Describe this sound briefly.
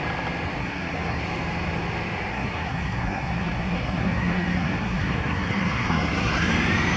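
Cessna Citation X business jet's twin Rolls-Royce AE3007 turbofans running at low power as the jet turns and lines up on the runway, a steady rushing hum.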